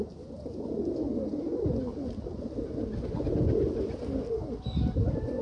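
Domestic pigeons cooing over and over in low, rolling coos, with a few low rumbles underneath.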